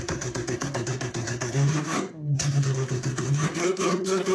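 A man imitating a Mazda RX-7's 13B twin-rotor rotary engine with his mouth. First comes a fast, even pulsing idle. After a brief break a little past two seconds, a smoother note rises in pitch like the engine revving.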